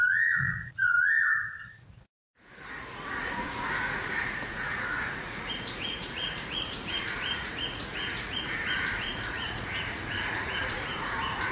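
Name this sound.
birds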